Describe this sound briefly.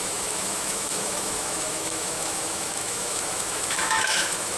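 Onions and boiled potato pieces frying in a nonstick pan with a steady sizzle.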